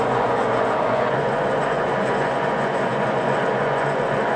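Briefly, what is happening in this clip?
1A616 lathe running under load as a large twist drill bores into the spinning workpiece: a steady machine hum with a few held tones, mixed with the noise of the cut.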